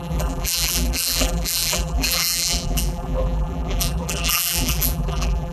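Several short bursts of metal clinking and rattling as hand tools are fitted and worked on a coil-spring compressor clamped to a motorcycle rear shock absorber.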